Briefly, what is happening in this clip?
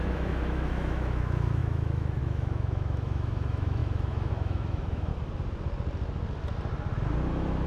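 Motor scooter riding in town traffic: steady engine and road noise.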